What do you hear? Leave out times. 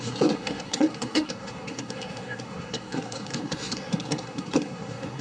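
Small clicks and light metal taps as a push switch is pressed into a steel amplifier cabinet's panel and its nut is worked on by hand.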